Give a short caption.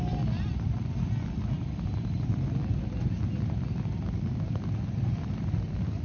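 Motorcycle engines of a slow procession of motorbikes and motorcycle-drawn pedicabs running at low speed as they pass, a steady low rumble.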